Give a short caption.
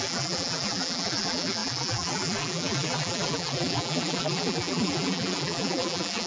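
Rushing river water pouring over rocks, a steady even rush.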